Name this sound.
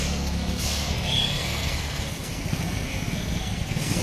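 street traffic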